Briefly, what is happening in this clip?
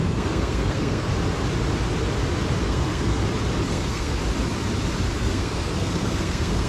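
Mountain stream and waterfall rushing, a steady loud wash of water running high after heavy rain.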